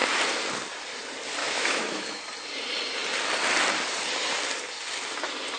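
Soft rushing outdoor background noise that swells and fades every second or two, with a faint thin high tone near the middle.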